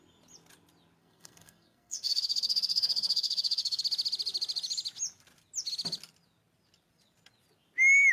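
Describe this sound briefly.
Olive-backed sunbird singing loudly.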